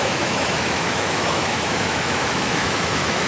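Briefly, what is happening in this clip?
Rain-swollen woodland creek rushing and splashing over rocks, a steady full-throated noise of fast whitewater running in flood.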